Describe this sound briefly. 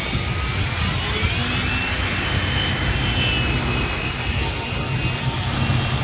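Electric motor and propeller whine of an E-flite P-51 Mustang RC model plane flying past.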